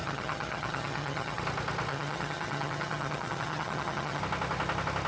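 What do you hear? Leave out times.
Tractor engine running with a steady knocking beat.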